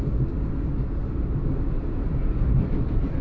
from Hsinchu Station to Zhubei Station, Sony PCM D50 + Soundman OKM II